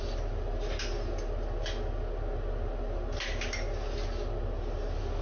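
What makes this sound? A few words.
caulking gun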